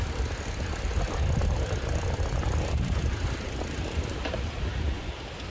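Wind buffeting the microphone of a camera on a moving bicycle: a low rumble that rises and falls, with one faint click near the end.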